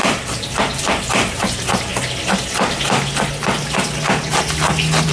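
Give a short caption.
Large kitchen knife shredding cabbage on a plastic cutting board.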